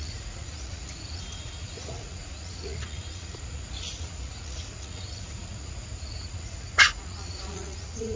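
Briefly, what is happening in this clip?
Insects shrilling in a high steady tone over a low steady rumble, broken by sharp clicks.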